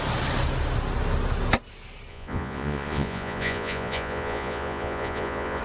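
Semi truck's diesel engine running with a steady rumble, cut off by a single sharp clunk a little under two seconds in. After that the level falls to a much quieter background with a faint steady hum and a few light clicks.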